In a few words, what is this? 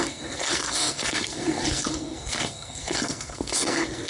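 footsteps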